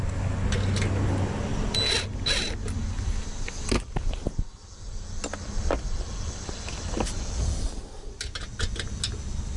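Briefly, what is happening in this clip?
Cordless drill with a socket bit running in short bursts, driving bolts on a small engine as a carburetor is fitted, with clinks of metal parts and tools in between.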